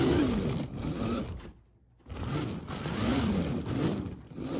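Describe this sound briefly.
A child imitating a car engine with their voice: several raspy vroom sounds that rise and fall in pitch, broken by short pauses.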